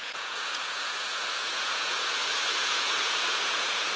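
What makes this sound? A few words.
ocean surf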